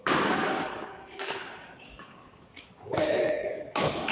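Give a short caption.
Badminton rally.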